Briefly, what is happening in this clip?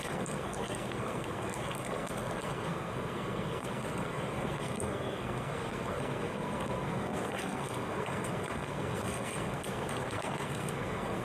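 Water-soaked mothball lumps crackling with scattered sharp clicks as fingers press and crush them, over a steady low hiss.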